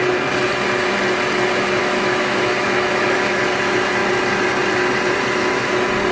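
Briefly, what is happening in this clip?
Electric stand mixer running fast with its wire whisk beating a sponge-cake egg batter: a steady motor whine.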